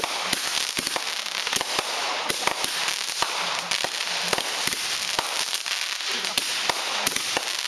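Fireworks finale: a rapid, unbroken run of loud bangs from aerial bursts, several a second, over a continuous hiss.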